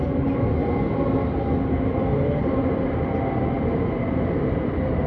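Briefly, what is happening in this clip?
Vienna S-Bahn electric commuter train running, a steady rumble with a level whine from the traction equipment.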